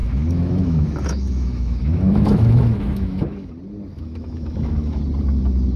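Mitsubishi Eclipse engine being driven, heard from inside the cabin: the revs rise and fall a few times, easing off and going quieter about three and a half seconds in before picking up again.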